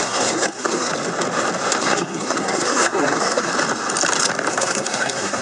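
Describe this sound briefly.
A vehicle crashing and rolling over, heard from inside the cabin: a continuous loud rattling clatter broken by many sharp knocks and crunches as the body tumbles and the windscreen shatters.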